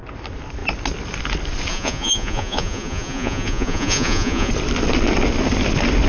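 Mountain bike rolling down a dirt trail: tyre noise on the dirt with scattered clicks and rattles from the bike, growing louder as speed picks up.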